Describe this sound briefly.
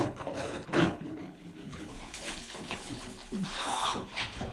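Glued-down wood flooring in a boat cabin being pried and scraped up by hand, with wood and old adhesive rasping and tearing loose.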